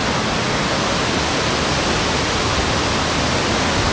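Steady breeze outdoors, an even hiss with no distinct events.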